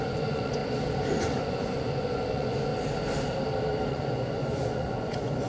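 Steady mechanical hum of restaurant equipment, such as ventilation or kitchen machines, with several constant tones over a low rumble and a few faint clicks.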